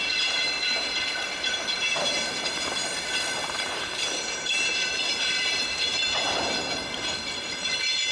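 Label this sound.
train wheels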